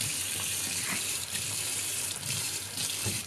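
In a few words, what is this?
water tap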